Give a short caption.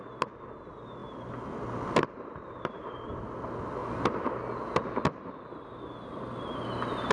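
Distant fireworks going off: a scatter of sharp bangs and pops at irregular intervals, some in quick succession, over a steady background rumble.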